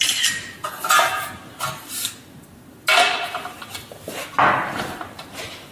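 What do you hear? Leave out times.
Long-nose pliers clinking and knocking against the screws and metal end of a door-frame profile: irregular sharp metallic clinks, each with a brief ring, about a dozen in all.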